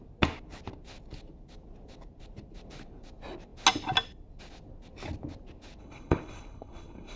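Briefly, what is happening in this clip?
Hand carving chisel paring wood in short strokes: a run of small scraping and clicking cuts, with a few louder knocks in between.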